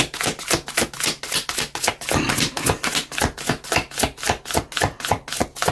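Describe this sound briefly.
A deck of tarot cards being hand-shuffled.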